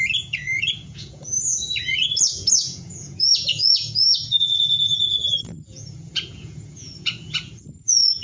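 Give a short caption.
Hill blue flycatcher (tledekan gunung) singing energetically: a long, varied run of clear whistled phrases, rising and falling sweeps and rapid trills, broken by short pauses.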